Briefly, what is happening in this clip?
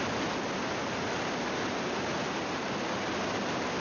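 Glacial meltwater river rushing through a narrow rock gorge.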